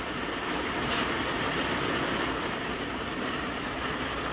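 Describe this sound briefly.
Rain falling steadily on a small greenhouse, an even rushing noise with a few sharper taps of single drops.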